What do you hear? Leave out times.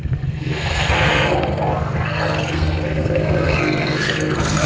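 AH-64 Apache helicopter flying low and approaching overhead: the steady sound of its rotor and twin turboshaft engines grows louder through the clip.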